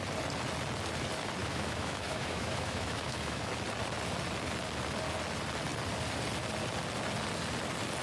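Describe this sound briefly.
Heavy rain falling steadily on a street and pavement.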